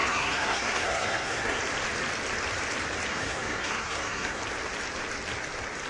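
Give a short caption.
Crowd clapping.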